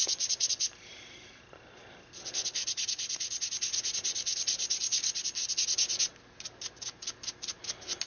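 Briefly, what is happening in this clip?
Toothbrush bristles scrubbing Gojo hand cleaner over a Sylvania 6AG7 metal vacuum tube: fast, steady back-and-forth strokes.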